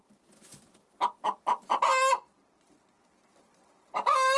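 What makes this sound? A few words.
chicken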